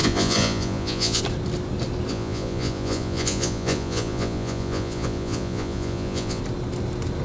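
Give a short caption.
Small sharp clicks and taps of metal on metal as the green grounding wire and its screw are handled on the sheet-metal terminal box and a nut driver is set onto the ground screw.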